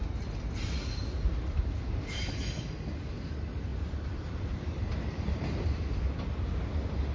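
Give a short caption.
Double-stack container well cars of a freight train rolling past close by, a steady low rumble of steel wheels on the rails. Several brief high-pitched wheel squeals come through as the cars take the curve.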